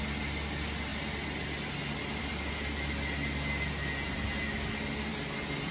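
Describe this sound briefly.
Automatic soft-close hinge assembly machinery running on a factory floor.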